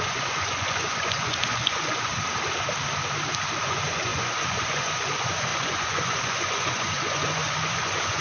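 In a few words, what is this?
flowing water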